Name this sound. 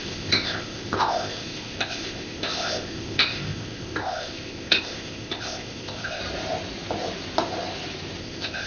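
stirring food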